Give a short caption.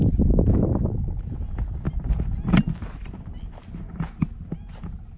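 Footsteps crunching along a sandy dirt track, an irregular run of soft steps and scuffs.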